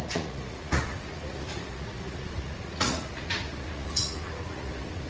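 Kitchen work: about eight light clinks and knocks of utensils and dishes, a few with a short ringing, over a steady low hum.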